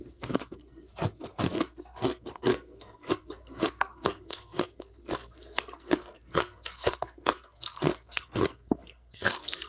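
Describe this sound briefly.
Close-miked chewing of a mouthful of crushed, refrozen ice.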